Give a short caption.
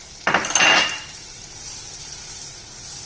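Melted butter sizzling gently in a frying pan as flour is tipped in and whisked to start a roux.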